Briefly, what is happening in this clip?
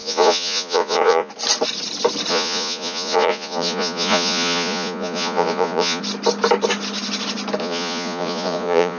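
Paintbrush bristles scrubbing paint back and forth across a painting board, in runs of quick rasping strokes with short pauses.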